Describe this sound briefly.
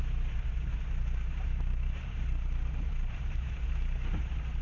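In-cabin drive noise of a Land Rover Freelander 1 TD4 crawling along a rough, rutted dirt lane: a steady low rumble of its diesel engine and tyres, with an even hiss over it.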